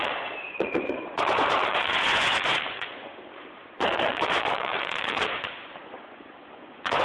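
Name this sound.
fireworks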